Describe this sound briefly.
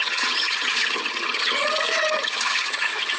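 A steady rush of water-like outdoor noise with a few short, high bird chirps scattered through it.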